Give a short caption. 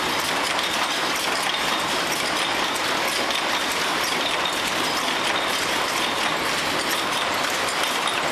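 Rows of flywheel mechanical punch presses stamping metal cups at once: a loud, dense, steady clatter of many rapid overlapping strikes.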